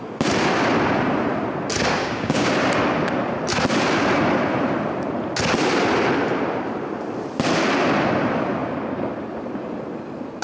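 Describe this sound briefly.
Aerial firework shells bursting one after another in a professional display: a sharp bang for each.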